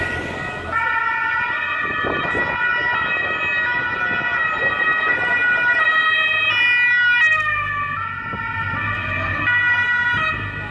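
Police motorcycle sirens wailing in steady held tones that shift pitch every few seconds. Near the end a motorcycle engine rumbles as one passes close.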